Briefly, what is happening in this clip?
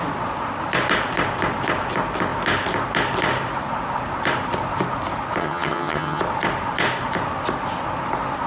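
Chef's knife chopping a small red onion on a plastic cutting board.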